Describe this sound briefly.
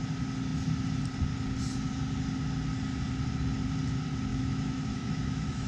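A steady machine hum with a constant tone, unchanging throughout, with a few faint clicks of small carburetor parts being handled.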